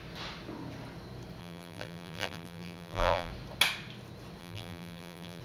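Kitchen knife trimming fat from raw pork spare ribs on a paper-covered cutting board: a few soft knocks of the blade, a duller bump just over two and a half seconds in, and one sharp click about three and a half seconds in.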